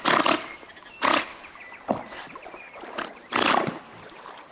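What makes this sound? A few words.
giant otter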